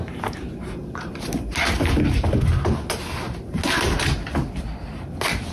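Small dog playing with a plush toy: scattered short thumps and rustles as it grabs and carries the toy over rugs and a wooden floor, loudest about two and four seconds in.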